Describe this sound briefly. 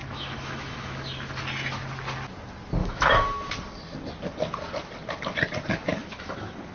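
Metal spoon stirring greens and meat in a wide pan.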